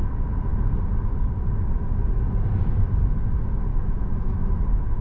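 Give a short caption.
Steady road noise heard from inside a moving car's cabin: a low rumble of tyres and engine at cruising speed, with a faint steady whine above it.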